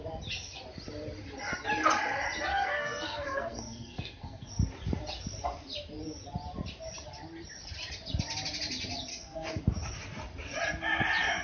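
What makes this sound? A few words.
rooster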